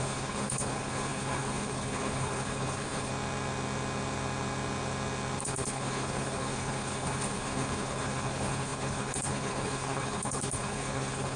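Computer mouse clicks, scattered and in quick runs of two to four, over a steady low electrical hum.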